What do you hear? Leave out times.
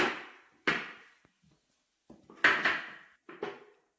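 A series of about eight sharp knocks, each with a short ringing tail, as small plastic children's chairs are bumped and moved about on a hard floor.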